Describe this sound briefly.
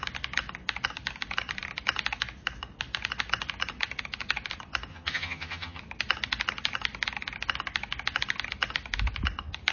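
Typing on a James Donkey A3 75% mechanical keyboard fitted with Feker Matcha V2 switches (stock pre-lubed), Holee-modded stock stabilizers and a tape mod. A few scattered keystrokes open.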